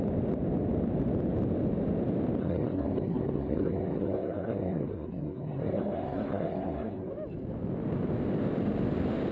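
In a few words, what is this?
wind noise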